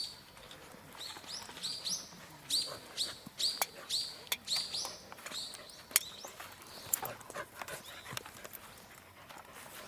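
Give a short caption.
A Welsh corgi panting and whimpering while walking on a leash, with scattered scuffs and clicks of steps on grass and dirt.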